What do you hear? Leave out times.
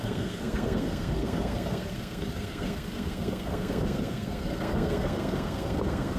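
Jet engines of a Boeing 777-300ER, two GE90-115B turbofans, running at taxi power as the airliner turns onto the runway to line up: a steady low rumble.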